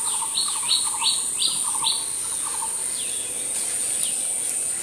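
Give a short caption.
Birds singing in a chorus, with runs of quick repeated chirps and short bursts of high rapid notes, over a steady high-pitched buzz of insects.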